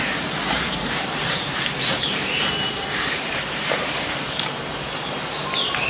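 Whiteboard duster rubbing across a whiteboard as it is wiped clean, a soft scrubbing sound over a steady high whine in the background.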